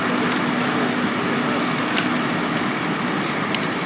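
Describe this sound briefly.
Diesel engine of a TGM6D shunting locomotive running steadily: a low even hum over broad engine noise.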